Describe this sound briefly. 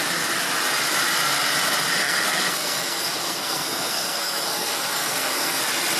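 Model railway trains running on the track.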